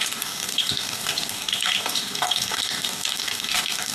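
Battered fish strip frying in hot oil in a skillet: a steady sizzle full of small, irregular crackling pops.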